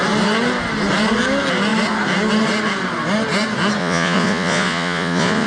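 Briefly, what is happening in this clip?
A row of youth mini dirt bikes idling and revving together while waiting at the starting gate. Many engine notes overlap, each rising and falling as the riders blip their throttles.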